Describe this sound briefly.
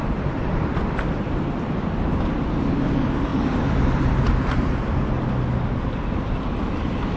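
Steady rumble of a scooter riding along, with road or path noise and wind.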